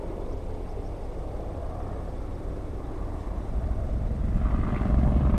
Otterburn Artillery Range - 2 helicopters
While recording mortar fire, 2 helicopters began to circle above me, monitoring distance and activity near active, red flag (live fire) areas.